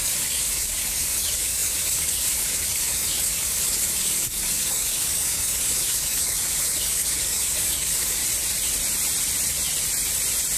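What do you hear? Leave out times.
A steady, loud rushing hiss with no distinct events.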